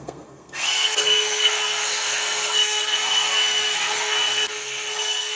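Handheld hot-air brush dryer switched on about half a second in, then running steadily: a rush of blown air with a steady high whine and a lower hum from its motor.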